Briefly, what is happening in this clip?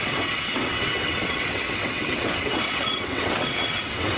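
Freight container wagons' wheels squealing on a curve, several high steady tones over the clatter of the wheels on the rails.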